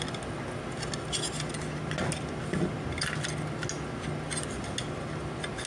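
Small sharp clicks and taps at irregular intervals as the plastic and metal parts of a BrightSign HD224 media player are handled and fitted back together by hand.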